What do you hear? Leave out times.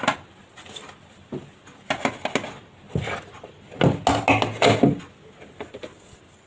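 Irregular taps and knocks of a spatula, an aluminium cake tin and a plate on a tiled floor as a steamed cake is loosened and turned out of its tin.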